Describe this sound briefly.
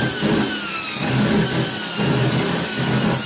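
Corded electric drill running at speed while boring a 25 mm hole through a wooden door. The motor's whine sags and recovers as the bit bites into the wood.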